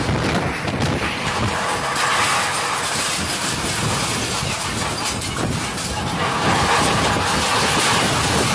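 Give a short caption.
Violent storm wind and heavy rain blowing without a break, with wind buffeting the microphone.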